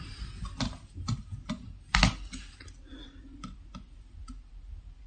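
Small screwdriver turning a terminal screw on a plastic socket board to clamp a wire: faint, scattered metal-on-plastic clicks, one louder click about two seconds in.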